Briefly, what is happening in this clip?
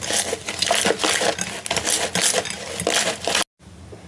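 Slime being worked by hand, with dense crackling and popping as hands knead and press a puffy inflated slime.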